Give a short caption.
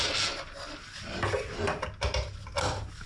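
Irregular handling noise: rubbing, scraping and small knocks, with a few heavy thumps.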